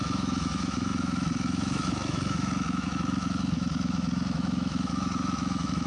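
Honda CRF250R dirt bike's single-cylinder four-stroke engine running at a fairly even throttle while the bike is ridden over a dirt track. A little clatter can be heard near the end.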